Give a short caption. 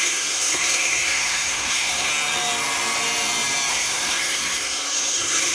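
Angle grinder cutting through metal.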